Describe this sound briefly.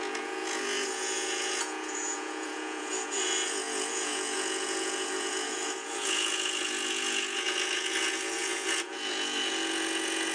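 A few sharp clicks of handling at the saw.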